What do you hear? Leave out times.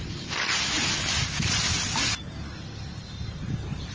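Leafy plants rustling and swishing as greens are picked by hand, with a few sharp snaps and clicks.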